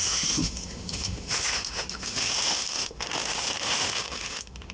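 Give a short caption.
Clear plastic bag crinkling and rustling as it is pulled open by hand from around a battery.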